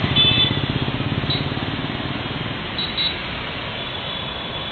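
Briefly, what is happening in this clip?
Mixed city traffic of cars, motorcycles and auto-rickshaws driving through a junction, engines running under a steady road noise.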